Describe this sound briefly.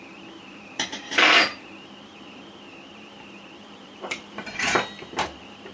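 Metal hand tools clinking and clattering on a workbench.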